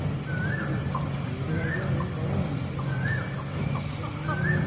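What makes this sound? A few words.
bird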